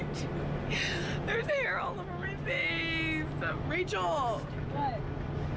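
Girls' high-pitched voices and laughter, with sliding squeals about two to five seconds in, over the steady low drone of a bus engine heard from inside the cabin.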